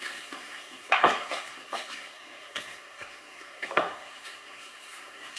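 Wooden rolling pin rolling out masa dough on a countertop, with scattered knocks and clatters, the loudest about a second in and again about three and a half seconds in.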